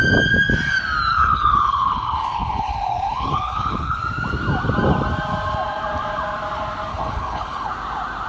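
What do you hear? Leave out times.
Ambulance siren wailing in slow rising and falling sweeps.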